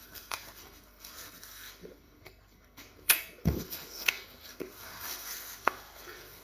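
Close-up eating sounds: chewing with wet mouth smacks and clicks, the sharpest click a little over three seconds in, followed by a short low thump.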